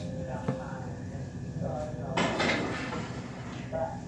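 A stainless steel saucepan being handled and set onto a gas stove's burner: a sharp click, then a small knock, and a brief scraping noise about two and a half seconds in.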